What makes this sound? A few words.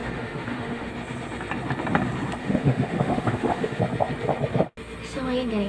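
boiling pot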